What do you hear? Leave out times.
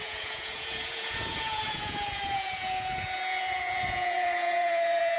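Electric trim router running at speed and cutting along the edge of a PVC laminate sheet: a steady high whine that sinks slowly in pitch as the bit bites, over a rough cutting hiss.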